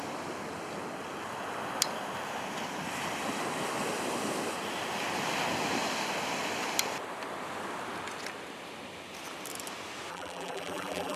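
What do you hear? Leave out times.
Sea waves breaking on a beach.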